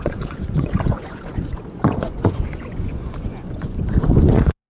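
Kayak being paddled: irregular splashes and knocks of the paddle in the water and against the hull, with a sharp knock about two seconds in. The sound stops abruptly near the end.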